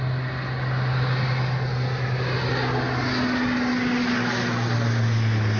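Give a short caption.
Twin-engine turboprop airliner taking off and passing low overhead.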